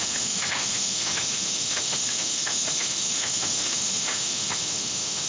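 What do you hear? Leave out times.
Steady high-pitched drone of insects.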